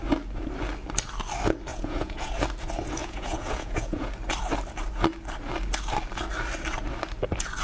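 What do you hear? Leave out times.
Close-miked biting and crunching of chunks of blue-dyed ice, with chewing, sharp cracks and crackles coming irregularly and densely throughout.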